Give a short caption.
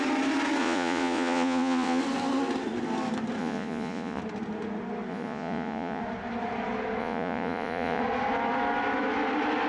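A pack of Legend race cars running together on a paved oval, their Yamaha motorcycle engines overlapping. The engine notes rise and fall in pitch continuously as the cars accelerate and lift through the turns.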